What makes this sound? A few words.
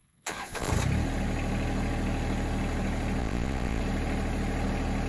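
tractor engine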